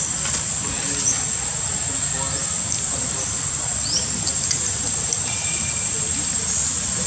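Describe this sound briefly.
Steady high-pitched insect drone with a low background rumble, broken now and then by a few short rising chirps.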